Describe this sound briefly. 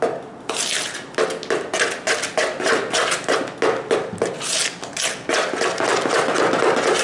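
Spoon beating thick cake batter by hand in a plastic mixing bowl.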